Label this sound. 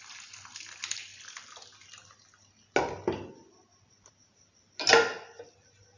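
pouring liquid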